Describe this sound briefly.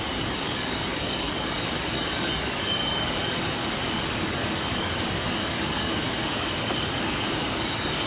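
Heidelberg Varimatrix CS-II die-cutting machine running: a steady, even rush of machine noise with a faint high whine above it.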